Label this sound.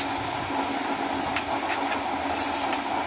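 oil burner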